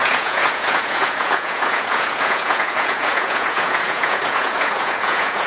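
Audience applauding: steady, dense clapping from a roomful of people that starts right after a greeting and keeps on at an even level.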